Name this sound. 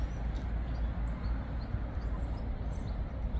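dog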